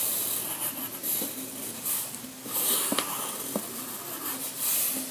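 Pencil scratching on paper in a series of short writing strokes, faint, with a couple of light taps about two-thirds of the way through.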